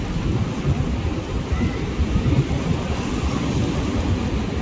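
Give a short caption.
Wind buffeting the phone's microphone in a continuous low rumble, over the wash of surf breaking on the beach.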